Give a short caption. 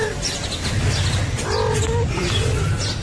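Small birds chirping in quick, repeated short notes over a low steady hum.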